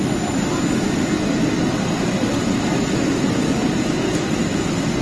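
Steady rushing drone of a double-deck regional train standing at an underground station platform, with the murmur of passengers boarding.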